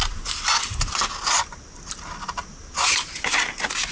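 Scissors cutting through cardstock: a quick run of short snips, a brief pause, then more snips about three seconds in.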